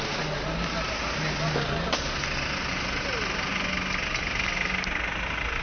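Steady motor-vehicle engine and road noise with a low hum, and one sharp click about one and a half seconds in.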